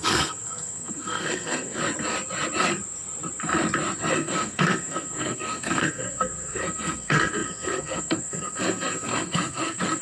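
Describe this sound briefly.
Small hand saw with a thin blade worked back and forth across the edge of a wooden board in quick rasping strokes, with a few short pauses, cutting a groove for a snare's cord.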